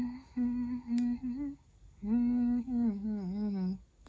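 A woman humming a tune with her lips closed: two phrases of held notes, the first a few short notes on one pitch, the second a longer note that dips and wavers in pitch toward the end.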